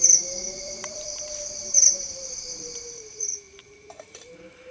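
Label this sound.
crickets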